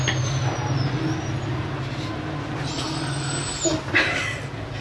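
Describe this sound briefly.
A person slurping long strands of spicy instant ramen noodles close to the microphone.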